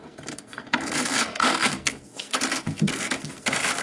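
Cork bark panel rubbing and scraping against the glass tank wall and frame as it is pushed and pressed into place, with a few sharp knocks.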